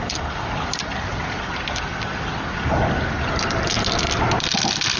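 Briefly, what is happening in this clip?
Freshly harvested pearls clicking against each other in wet hands: a few single clicks.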